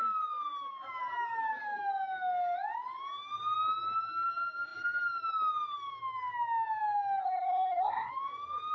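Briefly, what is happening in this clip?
An emergency vehicle's siren on a slow wail: the pitch climbs quickly.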